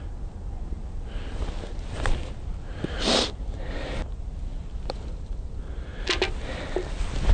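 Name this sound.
golf club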